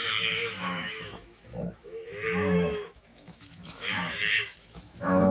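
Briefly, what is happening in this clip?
Water buffalo calling several times in drawn-out, pitched calls with short gaps between them.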